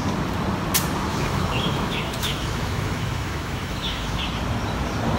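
Small birds chirping in short calls every second or two over a steady low outdoor hum, with a single sharp click about half a second in.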